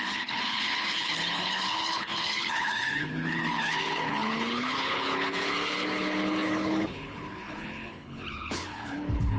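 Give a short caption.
Drift cars sliding: engines revving up and down again and again over the screech of spinning tyres.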